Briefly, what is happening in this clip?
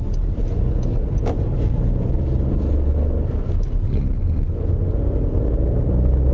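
Honda N-ONE RS's turbocharged 660 cc three-cylinder engine and road noise, heard from inside the cabin while driving, the engine note rising and falling with the throttle.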